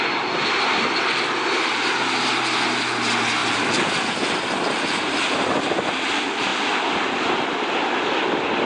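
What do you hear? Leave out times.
Airbus A400M Atlas's four Europrop TP400 turboprop engines, with their eight-bladed propellers, running at high power as the aircraft makes a low pass and climbs away in a bank.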